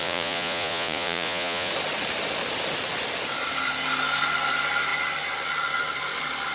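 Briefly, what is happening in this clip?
Pneumatic needle scaler hammering against a rusty steel armoured hull, stripping rust and old paint.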